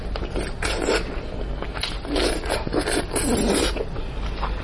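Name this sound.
eating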